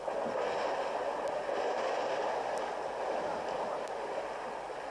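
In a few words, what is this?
water splashing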